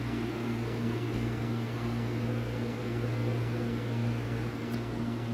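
Electric commuter train standing at the platform with its doors open, its onboard equipment giving a steady low hum with a faint pulsing tone above it.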